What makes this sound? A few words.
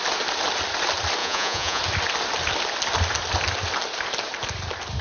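applause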